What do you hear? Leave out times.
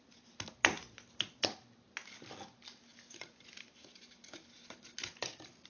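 Lumps of forge charcoal being chopped with a thin-bladed chopper on a wooden block.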